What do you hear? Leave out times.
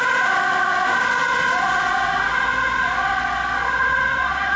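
Ambulance's two-tone air-horn siren sounding continuously, alternating a high and a low note, on an urgent run.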